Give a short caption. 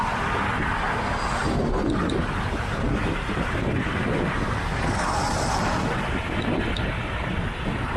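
Wind rumbling and buffeting on the microphone of a moving bicycle camera, with cars passing one at a time on the adjacent road, each a swelling tyre hiss that rises and fades. A few brief low thuds from wind gusts on the microphone.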